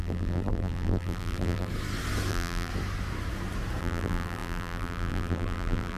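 City street traffic with cars driving by; one car passes close about two and a half seconds in, its tyre and engine noise swelling and fading. Steady low wind rumble on the microphone runs underneath.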